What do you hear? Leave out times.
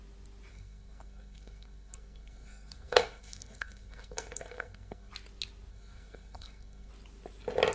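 Wax birthday candles being pulled one by one out of a cupcake's whipped frosting, close to the microphone: small sticky clicks and rustles.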